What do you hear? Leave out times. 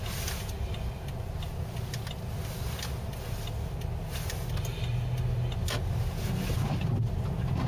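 Inside a car driving slowly on a slushy, snow-rutted street: steady low engine and road rumble, with scattered sharp clicks and knocks.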